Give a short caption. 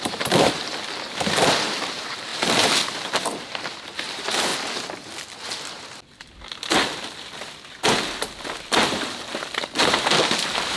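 Large fan-palm fronds rustling and crackling in quick irregular bursts as they are handled.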